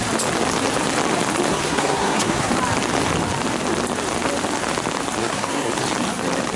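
Steady rain falling on umbrellas and wet pavement, a constant hiss dotted with small drop ticks.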